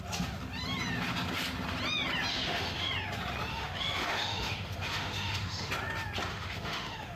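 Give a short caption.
Newborn kittens mewing: a long run of short, high-pitched cries that rise and fall, mixed with the mother cat's lower meows.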